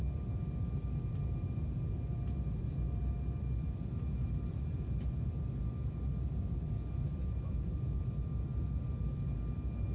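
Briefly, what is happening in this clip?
Cabin noise aboard an Embraer 190 rolling out after landing: a steady low rumble with a thin, even whine from its GE CF34-10E turbofan engines, heard from inside the cabin.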